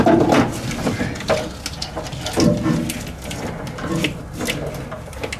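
Irregular clicks, knocks and rustles of a wiring harness and its plastic connectors being handled and pulled about in an engine bay.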